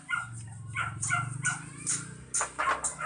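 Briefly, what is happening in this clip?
A dog barking repeatedly in quick runs of short barks, with light clicks from metal fan-motor parts being handled.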